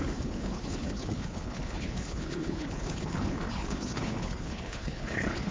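A large Cape buffalo herd on the move: many hooves knocking and thudding on dry ground over a low, steady rumble. A short call comes about five seconds in.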